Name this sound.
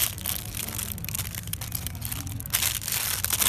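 plastic wrapping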